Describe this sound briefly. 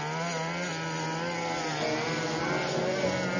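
A 42cc backpack brush cutter engine running at high revs, its pitch rising and falling as the metal blade cuts through tall, thick grass.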